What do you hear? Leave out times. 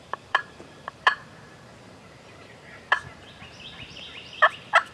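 Wild turkey yelps.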